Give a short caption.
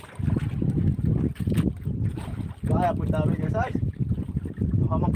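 Wind rumbling on the microphone in uneven gusts aboard a wooden outrigger fishing boat, with a few faint words now and then.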